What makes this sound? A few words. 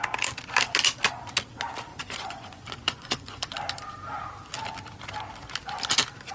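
cat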